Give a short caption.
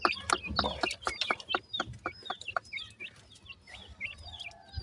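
A flock of young grey francolin (teetar partridge) chicks chirping and peeping nonstop in high, short calls, with bursts of rustling and scratching as they forage in dry soil.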